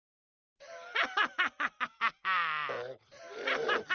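A person laughing hard in quick bursts, starting about a second in, with one long falling 'haaa' in the middle before the bursts pick up again.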